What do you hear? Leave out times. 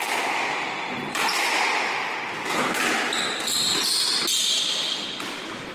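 Squash rally.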